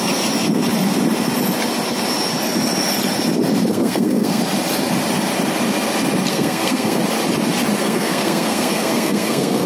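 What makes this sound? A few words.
excavator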